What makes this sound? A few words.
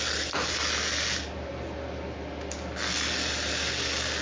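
toy motor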